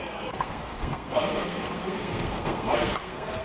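Men's voices talking, not clearly made out, with a single thud about half a second in.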